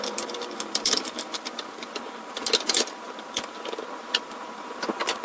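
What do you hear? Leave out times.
Scattered light clicks, taps and knocks at irregular intervals as a switching battery charger's circuit board and metal case are handled and turned over on a workbench.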